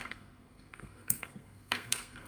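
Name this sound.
magnetic balls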